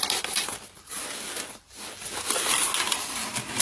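Cardboard box being opened by hand: a few sharp clicks and taps of card at the start, then rustling of card and paper, with a low thump near the end.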